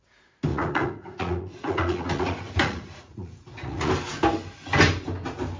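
Clear plastic fridge drawer and shelves knocking and clattering as they are handled and pushed into a dishwasher's cavity: a run of irregular knocks and scrapes starting about half a second in.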